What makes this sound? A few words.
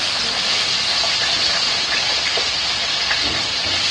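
frying chicken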